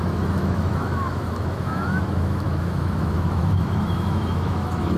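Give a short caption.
Cars idling and moving slowly past close by, over a steady low hum.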